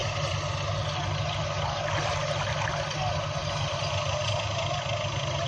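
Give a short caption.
Steady drone of an engine running at a constant pace.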